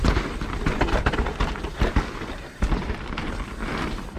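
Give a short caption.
Downhill mountain bike descending a rough dirt and rock trail: tyres crunching over the ground, with frequent sharp knocks and rattles as the bike hits bumps, over a steady low rumble of wind on the microphone.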